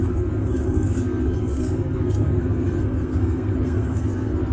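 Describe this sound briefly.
Long press-on nails scratching and scraping the scalp through the hair in faint, irregular crackly rasps, over a steady low hum.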